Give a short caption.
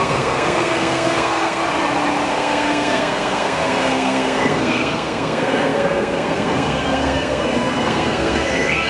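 Continuous ride ambience in the dark caverns of Disneyland's Pirates of the Caribbean boat ride: a steady rush of water and machinery noise, with sustained low tones and faint voices over it.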